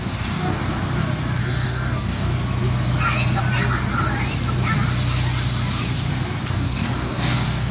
Helicopter flying Mc Donnell Douglas 520N flying
transportation, flying, flight, Helicopter, aviation